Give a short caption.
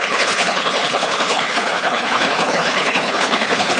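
LNER A4 Pacific 4464 Bittern, a three-cylinder steam locomotive, working hard up a gradient with a train of coaches.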